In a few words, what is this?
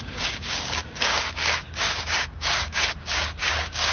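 shoe scuffing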